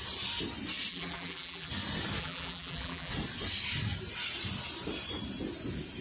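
Freight train of coal gondola cars rolling past close by: a steady rumble of wheels on rail under a continuous hiss.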